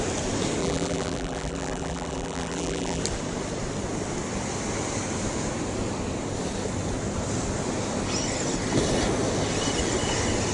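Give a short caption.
Ocean surf breaking and washing over rocks, with wind rumbling on the microphone.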